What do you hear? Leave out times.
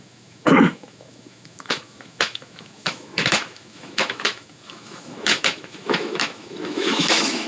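A black cable being coiled by hand, alternating over-under loops: irregular rustles, brief swishes and light knocks as each loop is laid and the cable slaps against itself and the hand.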